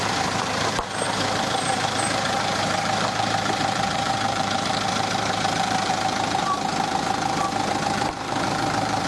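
A vehicle engine idling: a steady, even hum with a constant mid-pitched tone running through it.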